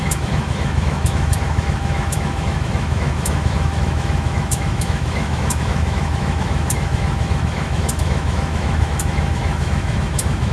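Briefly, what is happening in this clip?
GE U23B locomotive's 12-cylinder FDL diesel engine idling after a cold start: a steady deep rumble with a thin constant whine above it and scattered sharp ticks.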